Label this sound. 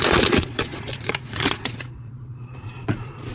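foil wrapper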